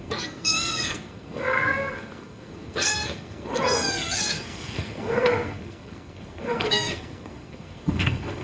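British Shorthair kittens mewing: a run of short, high-pitched meows, about one a second, some rising and falling in pitch.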